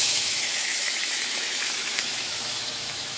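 Water poured into a hot frying pan of browned onions, sizzling loudly at first and then gradually easing off as the liquid begins to simmer: the start of an onion gravy.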